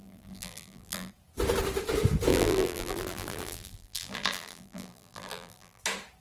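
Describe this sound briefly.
Quaker parakeets pecking, chewing and clambering on a wooden play stand and its toys: scattered, irregular clicks, taps and scratches.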